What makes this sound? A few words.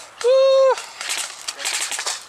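airsoft gun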